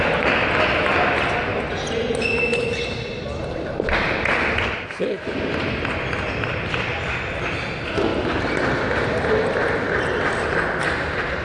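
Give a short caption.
Table tennis ball clicking off the bats and the table during rallies, over a steady hiss of hall noise.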